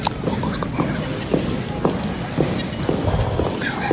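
Footsteps of a squad marching in step on a carpeted floor: soft knocks about twice a second, some with a sharper click.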